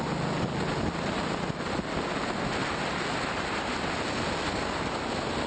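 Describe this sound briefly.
Loud, steady wind rush buffeting the microphone of a camera riding on a moving Ducati Multistrada motorcycle, with the bike's engine running underneath.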